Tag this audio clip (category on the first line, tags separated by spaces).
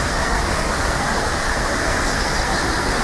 Soundscapes > Nature
nature natural-soundscape sound-installation